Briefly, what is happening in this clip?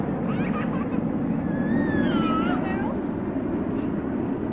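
Jet airplane flying past overhead.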